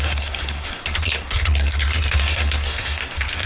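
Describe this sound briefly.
Computer keyboard being typed on.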